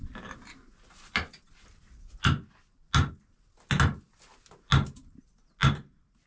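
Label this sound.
impacts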